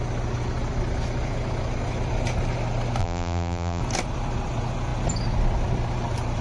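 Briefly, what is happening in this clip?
Heavy vehicle engine running steadily with a constant low hum.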